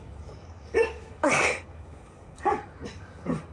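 A pet dog making four short sounds. The loudest, a sharp noisy one like a sneeze, comes about one and a half seconds in.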